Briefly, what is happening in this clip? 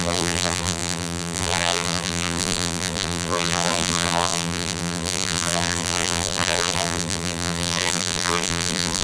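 Ambient bonfire and lakeshore sound: a wood fire crackling and popping irregularly over a steady low rush, mixed with water lapping.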